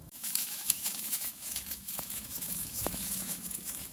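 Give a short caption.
Dry leaves and twigs crunching and crackling under a pushchair's wheels and footsteps on a leaf-covered dirt path.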